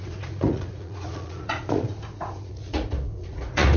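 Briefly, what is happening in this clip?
Handling noises on a table as a Lego set is laid out: scattered short knocks and rustles.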